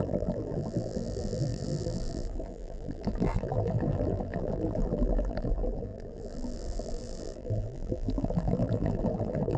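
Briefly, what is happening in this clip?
Underwater sound picked up by a diver's camera.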